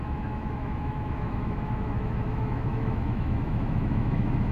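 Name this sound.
diesel locomotive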